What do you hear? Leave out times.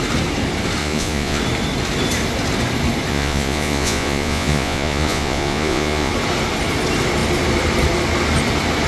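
A diesel-electric locomotive rumbles past.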